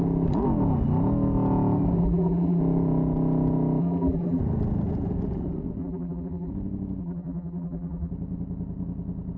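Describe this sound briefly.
Honda VFR800's V4 engine under way: it runs steady, with quick dips and rises in pitch during gear changes.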